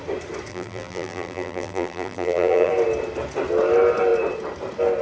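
G-scale model steam locomotive's sound system: rhythmic chuffing, then a chime steam whistle of several notes at once blowing two long blasts and a short one.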